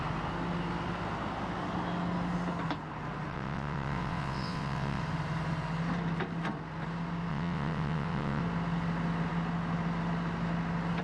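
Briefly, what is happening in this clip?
A 1987 John Deere 70 excavator's four-cylinder diesel engine running steadily while the boom, arm and bucket are worked, its note dipping briefly several times, with a couple of short knocks early on.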